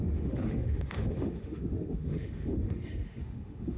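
Wind buffeting a phone's microphone in an uneven low rumble, with footsteps of someone walking on dry grass.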